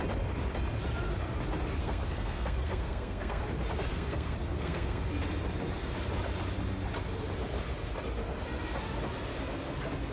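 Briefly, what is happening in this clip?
Freight train cars rolling past: a steady rumble with wheels clicking irregularly over the rail joints.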